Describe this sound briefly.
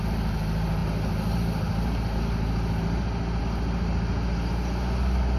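Suzuki Samurai's four-cylinder engine running steadily as the vehicle crawls along a dirt trail, heard from inside the cab.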